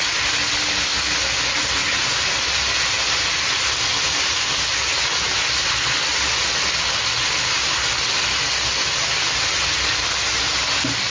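Vegetables sizzling steadily in a hot wok, an even frying hiss.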